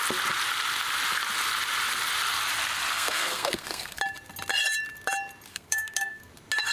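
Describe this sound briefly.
A metal spatula scrapes and knocks as it stirs raw keema mixture in a steel pot.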